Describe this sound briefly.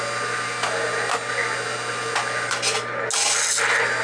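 A model GS-4 steam locomotive's QSI QS2+ sound system playing its standing-at-the-station sounds.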